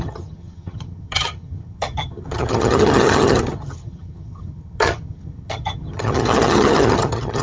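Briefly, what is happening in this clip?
Domestic sewing machine stitching a quilt border seam in three runs.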